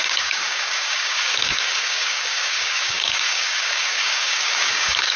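Four short bursts of rapid mechanical clicking, about one and a half seconds apart, over a steady hiss.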